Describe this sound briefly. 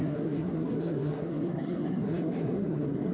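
Steady cabin noise of a Boeing 737 airliner in flight, its engines and the rushing airflow heard from a window seat over the wing.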